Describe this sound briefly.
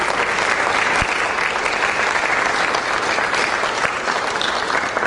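The band's final chord dies away.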